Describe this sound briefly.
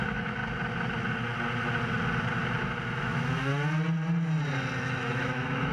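Multirotor drone's electric motors and propellers running steadily in flight, heard from the onboard camera.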